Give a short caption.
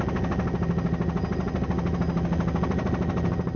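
Steady low drone of an aircraft's engine, heard from inside the cabin, with faint steady whines above it.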